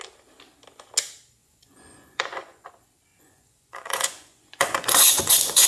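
Small metal battery-post adapters being handled and fitted by hand: scattered light clicks, then a dense run of clinking and rattling about four and a half seconds in.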